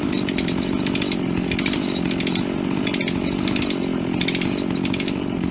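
Dolmar 7900 chainsaw running steadily at high revs, cutting into the trunk of a large spruce.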